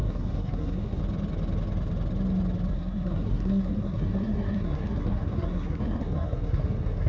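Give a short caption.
1926 Ford Model T's four-cylinder side-valve engine running steadily as the car drives slowly along.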